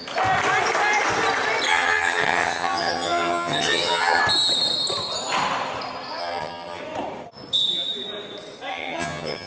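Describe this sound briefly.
Basketball game sounds in an echoing gym: a basketball bouncing on the hardwood floor, with players and coaches calling out and shouting throughout.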